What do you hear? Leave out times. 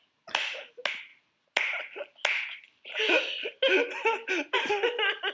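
A woman and a man laughing hard.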